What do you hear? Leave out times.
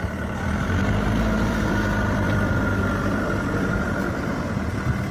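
JCB 3DX backhoe loader's diesel engine running under load while it carries a heavy concrete pipe in its front bucket, picking up speed in several short swells.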